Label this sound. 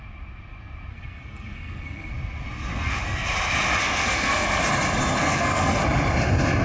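jet airliner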